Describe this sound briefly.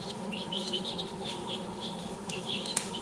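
Six-day-old chicks peeping continuously, many short overlapping cheeps, over a steady low hum. There are a few sharp clicks.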